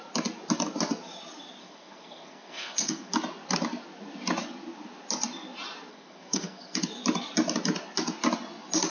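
Typing on a computer keyboard: uneven key clicks, with a pause of about a second roughly one and a half seconds in, then more clicks in quick runs.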